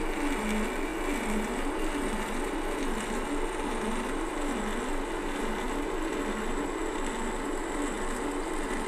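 Metal lathe running with the carriage on power feed during an internal threading pass: a steady motor-and-gear hum with a whine that wavers up and down in pitch about once a second.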